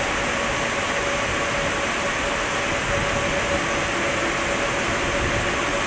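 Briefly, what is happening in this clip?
Background noise of an underground metro station: an even, steady rumble with a faint steady hum.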